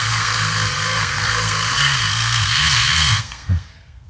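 Handheld battery milk frother whisking coffee in a glass: a steady motor hum with a whirring, frothing hiss, which stops abruptly about three and a half seconds in.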